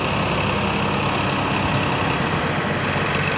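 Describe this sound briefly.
Sonalika DI 45 RX tractor's diesel engine running steadily while its hydraulics tip up a trolley loaded with soil.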